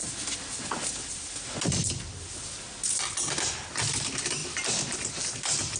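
Irregular clicks and knocks of small objects being handled, with a heavier knock about one and a half seconds in and a quicker run of clicks after that.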